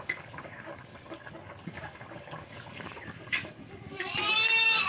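A goat bleats once, a long call starting about four seconds in.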